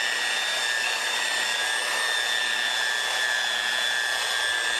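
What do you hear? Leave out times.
Large electric polisher-sander buffing wax on a fibreglass gelcoat hull, running with a steady whine.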